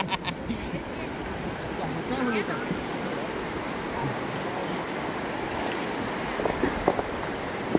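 Steady rush of shallow river water running over rocks, with a short laugh at the start and faint voices in the distance.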